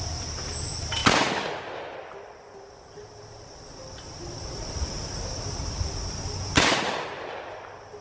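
Two shotgun shots at thrown clay targets, about five and a half seconds apart, one a little over a second in and one near the end, each followed by a reverberation that fades over about a second. Insects buzz steadily between the shots.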